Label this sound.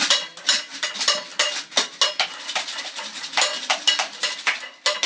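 toy percussion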